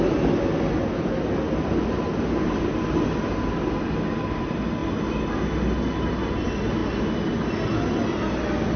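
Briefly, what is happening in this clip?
New York City subway R142/R142A train running on the rails: a steady rumble of wheels and track, with a faint thin squeal over it at times.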